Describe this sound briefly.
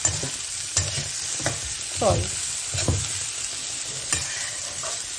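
Steel spatula stirring and scraping diced vegetables around a steel kadhai over high heat, with irregular clanks against the pan over a steady frying sizzle.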